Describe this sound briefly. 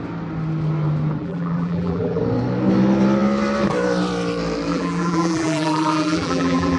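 GT3 race cars at racing speed, several in succession. Their engine notes overlap and climb, each breaking off and resuming at gear changes, and the sound swells in waves as the cars come through.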